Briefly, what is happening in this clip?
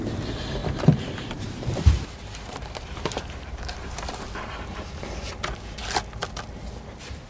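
Spilled coffee pouring and dripping out of a tipped-over laptop into a paper cup, with a few sharp knocks and clicks from handling the laptop.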